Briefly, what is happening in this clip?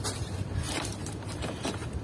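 Irregular rustling and crinkling with scattered sharp clicks and snaps.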